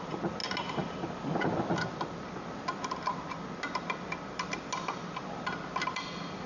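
Small hand ratchet clicking as bolts on a turbocharger's compressor housing are tightened: sharp metallic ticks with a brief ring, coming irregularly a few tenths of a second apart.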